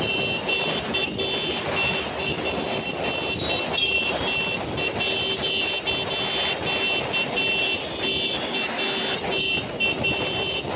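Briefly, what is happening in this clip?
Motorcycle running along a town road, heard from the rider's seat: a steady engine and road rumble mixed with wind noise.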